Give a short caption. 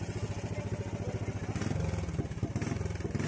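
Small petrol engine running, its revs rising and falling in bursts.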